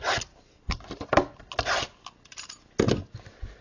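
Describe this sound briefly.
Plastic wrap being torn and crinkled off a Topps Triple Threads trading-card box, with short rustles and clicks from the cardboard being handled.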